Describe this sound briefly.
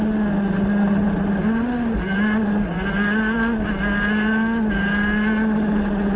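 Race car engine heard onboard, held at high revs around 12,000 rpm. Its note dips and rises slightly several times as the car goes through corners, over a steady rush of wind and road noise.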